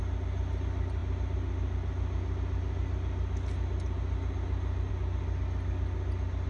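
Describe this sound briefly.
Caltrain EMD F40PH diesel-electric locomotive's engine running steadily while the train stands at the platform: an even, deep drone with a few steady tones above it.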